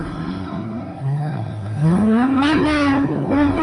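Vehicle engines driving past at close range, one accelerating: its pitch climbs, dips about a second in, then rises sharply about two seconds in and holds high, the loudest part.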